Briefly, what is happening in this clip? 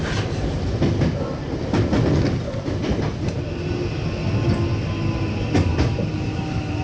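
Interior of a JR 521 series electric train crossing points into a passing loop, its wheels clicking over the rail joints and switches above a steady running rumble.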